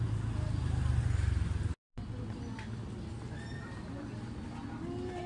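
Low rumble of a car engine and street traffic for about two seconds, then the sound cuts out for a moment. After the cut the rumble is gone, leaving a quieter background with faint voices.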